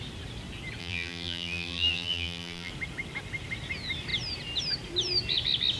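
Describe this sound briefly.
Birds calling: many short, sharp chirps that slide downward in pitch, repeated over and over from several birds.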